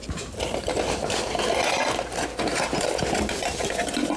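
Hands rummaging in a fabric pouch of camping cook gear: rustling material with many small clicks and clinks of metal utensils and cookware.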